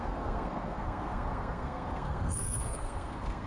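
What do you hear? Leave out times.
City road traffic: a steady rumble of passing cars.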